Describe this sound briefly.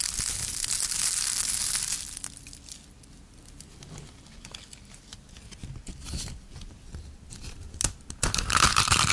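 Hands crushing and squeezing handfuls of crispy dry soap flakes and curls, a crunching and crackling that comes in bouts with quieter rustling between.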